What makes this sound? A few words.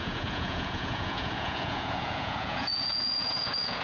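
steam locomotive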